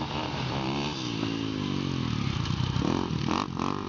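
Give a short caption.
Several sport quad (ATV) engines revving hard while racing, the engine pitch climbing and dropping again and again as the throttle is worked.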